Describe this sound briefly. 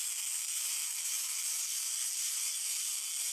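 Clockwork gear train of a small plastic Chuck E. Cheese wind-up toy running as the toy walks.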